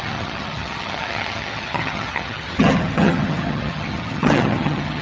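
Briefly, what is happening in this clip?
Fireworks display going off.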